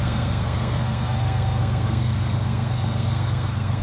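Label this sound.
diesel locomotive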